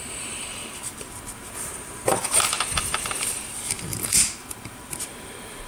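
Handling sounds of a braided cord and a disposable lighter: a run of small rustles and clicks, then one sharp click about three and a half seconds in as the lighter is struck and lights.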